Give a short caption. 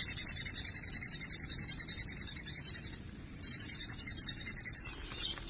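Rapid, high-pitched squeaking from styrofoam rubbed on a drinking glass: a bird-trapper's lure imitating the distress cries of a trapped bird.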